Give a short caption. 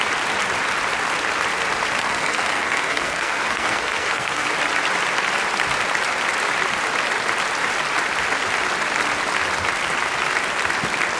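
Large theatre audience applauding.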